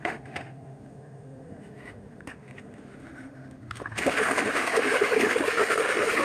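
A few light clicks and knocks. Then, about four seconds in, loud sloshing and splashing begins and keeps on as a muddy toy truck is scrubbed by hand in a basin of water.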